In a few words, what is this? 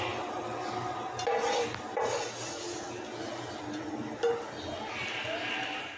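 spoon on bowl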